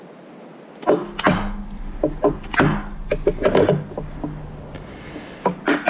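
A run of irregular knocks, clunks and taps from hands and tools working on the cast-iron table end, handwheel and lead-screw bearing of a Schaublin 53 milling machine. The knocks begin about half a second in, with a steady low hum beneath them for a few seconds.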